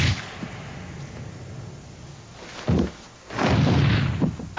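A few heavy thumps or slams: one at the start, another about three seconds in, a louder one with a short tail just after, and a small one near the end, with a quiet stretch between the first and the rest.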